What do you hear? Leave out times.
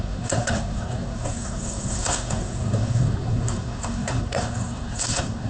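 Clear plastic food pack being handled and opened.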